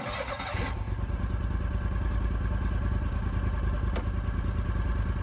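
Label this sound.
ATV engine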